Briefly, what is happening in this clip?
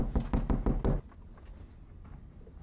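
A quick run of about six loud knocks on a house door.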